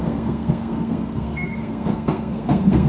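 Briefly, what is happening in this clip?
SMRT C651 Siemens train running, heard from inside the carriage: a steady drone with a low hum.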